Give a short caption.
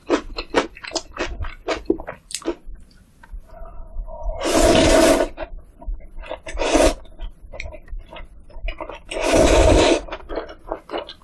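Close-miked chewing of pork and kimchi from a bowl of spicy meat gukbap: wet, crunchy mouth sounds with many small clicks.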